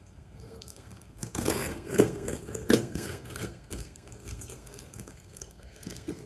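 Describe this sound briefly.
Packing tape on a cardboard shipping box being slit with a cutter blade and torn back.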